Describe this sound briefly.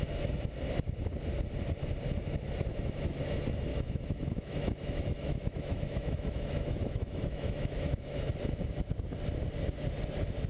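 Wind buffeting a motorcycle tank-mounted GoPro's microphone as a loud, steady low rumble, with the BMW K1600GTL's inline-six engine running steadily under it while riding.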